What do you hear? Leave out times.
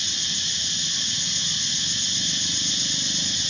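Steady, high-pitched insect chorus.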